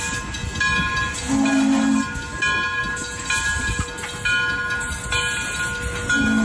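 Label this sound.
steam locomotive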